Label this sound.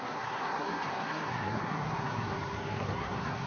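bus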